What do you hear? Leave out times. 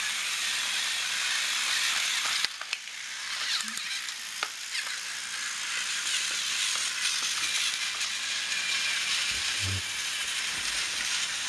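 Battery-powered TrackMaster toy trains running on plastic track: the steady whirring and clatter of their small motors, gears and wheels.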